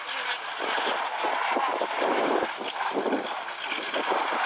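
Tiger I replica tank's engine running, with an irregular rattling clatter over it.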